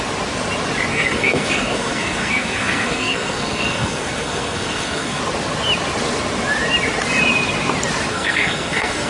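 Outdoor background hiss with small wild birds chirping faintly and briefly here and there. A few sharp clicks come through, the loudest about nine seconds in.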